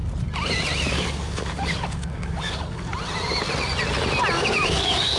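RC monster truck's motor whining as it drives over grass, its pitch rising and falling with the throttle, growing louder from about halfway through.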